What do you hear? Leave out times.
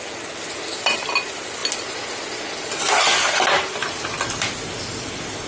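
Metal serving spoon clinking and scraping against the pot and a glass serving bowl as meat is dished out. A few scattered clinks.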